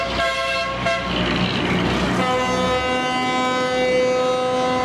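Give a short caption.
Horns of heavy trucks sounding in long steady blasts as the trucks drive past close by, their engines rumbling underneath.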